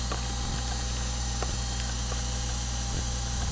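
Steady electrical hum and hiss from the recording microphone, with a few sharp clicks near the start from typing and clicking at the computer.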